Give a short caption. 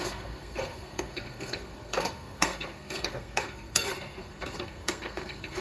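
A metal spatula stirring corn kernels in an aluminium kadai on a gas burner.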